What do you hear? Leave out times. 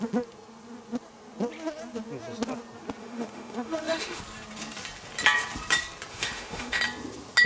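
Flying insects buzzing close by, a steady wavering hum that drifts in pitch.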